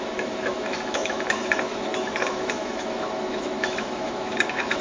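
Gloved hands unscrewing a brass gas regulator's inlet nut from an argon cylinder valve: a scatter of light metallic ticks and rubbing from the threads and fittings.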